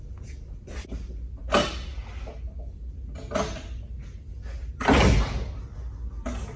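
Clanks and knocks from work in a truck shop: a sharp one about one and a half seconds in and a heavier, louder one about four and a half seconds in, with lighter taps between, over a low steady hum.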